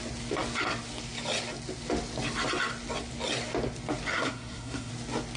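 Spoon scraping and stirring diced vegetables frying in oil in a steel pan: irregular strokes about twice a second over a light sizzle.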